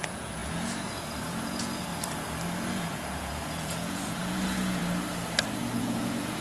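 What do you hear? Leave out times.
Suzuki Samurai's four-cylinder engine running at low speed as the 4x4 crawls through tall grass, its pitch rising and falling with the throttle and growing louder as it comes close. A few sharp clicks sound over it.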